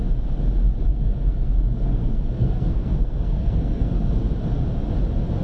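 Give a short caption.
Automatic car wash machinery running.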